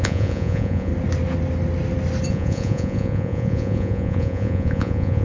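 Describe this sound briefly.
A cat eating dry kibble from a ceramic bowl: scattered crunches and small clinks against the bowl, over a steady low hum.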